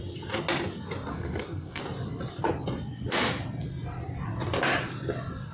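Plastic front fairing panel of a Kymco Super Z 125 scooter clicking and knocking as hands press it onto its mounting clips: four sharp clicks, the loudest two about three and four and a half seconds in.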